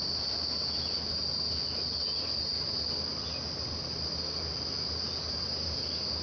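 A steady high-pitched insect trill that runs without a break.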